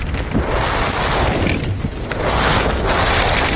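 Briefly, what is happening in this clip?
Mountain bike descending a dry dirt trail, heard from a helmet-mounted camera: steady wind rumble on the microphone, with tyres crunching over loose dirt and gravel and the bike rattling over bumps.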